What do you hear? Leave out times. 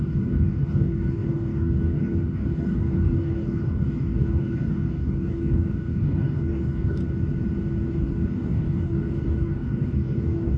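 Jet airliner's engines heard from inside the cabin while the plane taxis: a steady low rumble with a constant hum, unchanging throughout.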